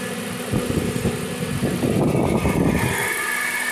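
Idling engine of a 2005 Toyota Yaris with its newly fitted air-conditioning compressor running: a steady hum, with a stretch of louder, uneven noise between about one and three seconds in.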